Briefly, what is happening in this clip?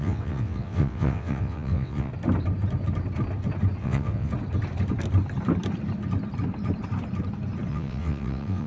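Boat engine running steadily at idle, a low hum, with scattered short clicks and knocks.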